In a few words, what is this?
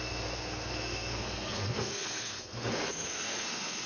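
car engine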